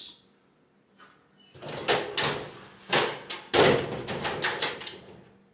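A glass-paned door with a lever handle rattling and banging in a run of loud clattering knocks over about three seconds, as a White Swiss Shepherd paws at the handle to open it.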